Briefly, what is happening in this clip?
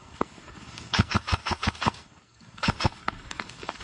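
Airsoft guns firing in quick bursts.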